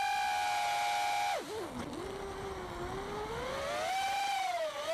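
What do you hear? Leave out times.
FPV drone's motors and propellers whining, the pitch following the throttle.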